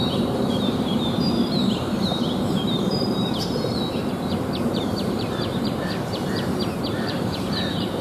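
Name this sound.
songbird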